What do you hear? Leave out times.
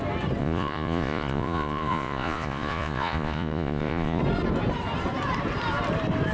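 Spectators' voices talking and calling out at the trackside.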